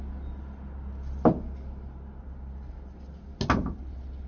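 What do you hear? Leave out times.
Two sharp clicks from the small plastic and metal parts of a purge valve being pried apart by hand.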